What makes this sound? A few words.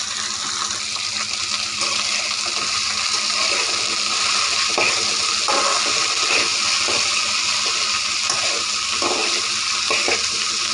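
frying food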